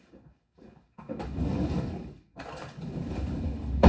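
A kitchen drawer being slid open and rummaged through, two stretches of sliding and rattling noise, with a louder knock right at the end.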